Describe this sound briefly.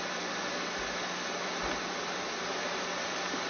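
Steady hiss with a faint steady low hum: room tone and recording noise.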